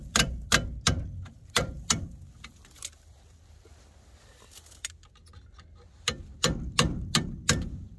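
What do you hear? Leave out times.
Hammer blows on metal in several bursts of quick, sharp strikes, with pauses between bursts.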